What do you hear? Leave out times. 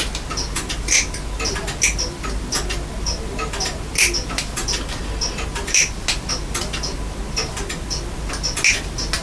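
Small metallic clicks and light scraping from hand tools working on a brass clock movement, pulling out the old gut line. The clicks come at an uneven pace.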